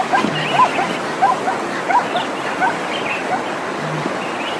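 Many animals giving short yelping calls, several a second and overlapping, over a steady background hiss.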